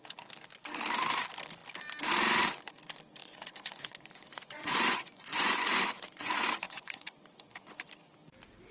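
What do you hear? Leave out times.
Electric household sewing machine stitching clear PVC plastic sheet, running in several short bursts that stop and start.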